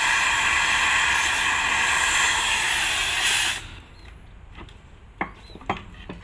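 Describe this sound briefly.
A gas cutting torch hisses steadily while cutting into a bulldozer track roller.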